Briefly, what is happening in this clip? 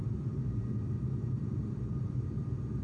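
Steady low drone of an ATR 42 turboprop's engines and propellers heard inside the passenger cabin in flight, with a thin steady high tone above it.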